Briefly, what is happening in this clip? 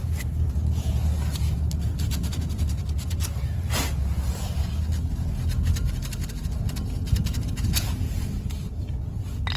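Gloved hands rubbing and wiping car brake parts with a cloth, working the brake pad and the rotor face to clean off stray anti-seize. Uneven rubbing and scraping with scattered small clicks and knocks.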